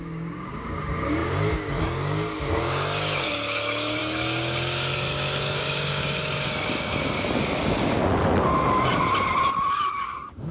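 2018 Dodge Challenger Scat Pack's 392 HEMI V8 revving during a line-lock burnout, the rear tyres spinning and squealing on the pavement. The engine blips up and down for the first few seconds, then holds high revs, with a sharp tyre squeal near the end before the sound drops off.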